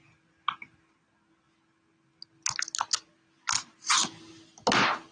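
Scattered sharp clicks and knocks, then two short rustles, from a laptop being clicked and handled, heard over a faint steady hum.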